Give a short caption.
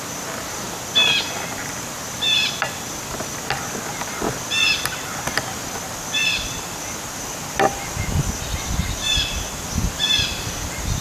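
Insects, likely crickets, keep up a steady high pulsing trill.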